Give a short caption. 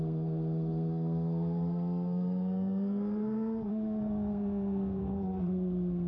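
Yamaha R6 inline-four engine running through an Akrapovic exhaust.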